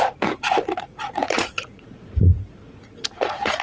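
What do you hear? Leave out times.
Scissors snipping into a paper-wrapped gift pouch and the folded notebook paper crinkling as it is handled and pulled open: a scattered run of short, quiet crackles and snips.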